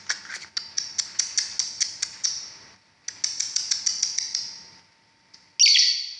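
Lovebird chattering in two long runs of quick, sharp chirps, about five a second, then giving one loud, harsh squawk about five and a half seconds in.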